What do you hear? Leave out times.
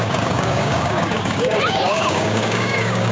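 Freestyle mud truck's engine revving hard, its pitch climbing and dropping over and over as the throttle is worked, with short lifts off the throttle between runs.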